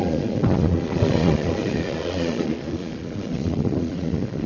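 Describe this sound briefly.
Freight train approaching and passing through a station, its rumble growing steadily louder.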